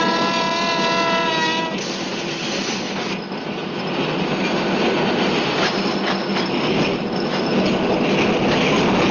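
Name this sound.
train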